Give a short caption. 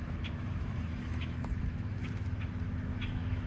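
A steady, low engine hum.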